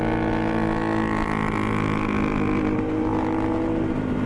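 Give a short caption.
Motorcycle engine under way, pulling through the gears: its pitch climbs with each gear and drops back at each shift, several times over.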